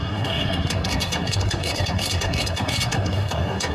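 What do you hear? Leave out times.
Metal tools clinking against the truck's wheel.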